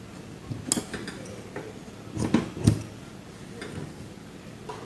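Large tailor's shears cutting fabric: a string of short, irregular snips and blade clicks, loudest about two and a half and three seconds in.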